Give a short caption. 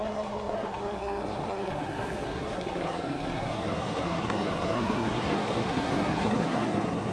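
San Jose Fire Department engine passing on a code 3 run, its siren winding slowly down in a long falling wail.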